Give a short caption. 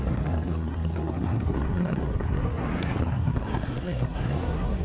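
DJI Phantom 1 quadcopter's motors and propellers running in flight, heard from the camera on the drone itself: a steady loud drone mixed with wind rushing over the microphone. The low hum shifts in pitch now and then as the motors change speed.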